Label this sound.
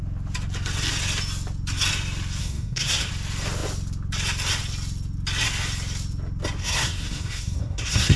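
pavers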